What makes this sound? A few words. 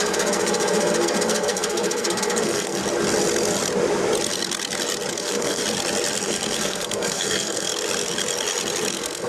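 wood lathe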